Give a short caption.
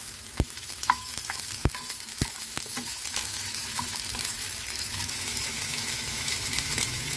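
Carrot slices and potato chunks frying in oil in a nonstick pan, with a steady sizzle and scattered sharp clicks and taps of a plastic spatula against the pan.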